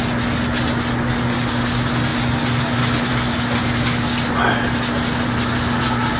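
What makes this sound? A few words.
metal polishing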